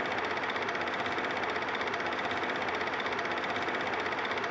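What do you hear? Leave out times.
Simulated 8mm film projector sound: a steady, fast mechanical whirring clatter.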